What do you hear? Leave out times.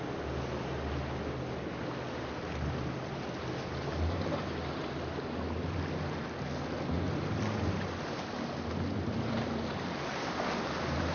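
Wind and surf with wind buffeting the microphone, under the low drone of boat engines running, its pitch shifting now and then.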